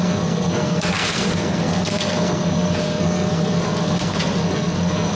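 A steady low machine hum runs throughout, with a short rustle about a second in and a few fainter ones later as large paper sheets are handled.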